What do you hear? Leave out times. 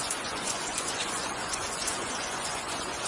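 Steady rain falling, with many individual drops ticking sharply on a hard surface through an even hiss.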